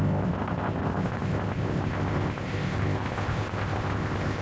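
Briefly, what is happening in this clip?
Heavy typhoon-driven surf breaking and washing up a gravel beach, a steady loud rush of water, with wind buffeting the microphone and adding a low rumble.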